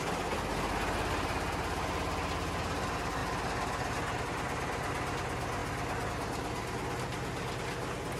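Stone jaw crusher running with a steady, loud mechanical din from its flywheel drive and jaws. The sound cuts off suddenly near the end.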